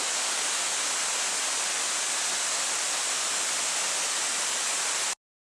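Tall waterfall plunging into its pool, a steady hissing rush of falling water that cuts off suddenly about five seconds in.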